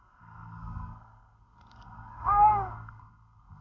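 A cat meowing once about two and a half seconds in, a single call that rises and then falls in pitch, with soft breathy sounds around it.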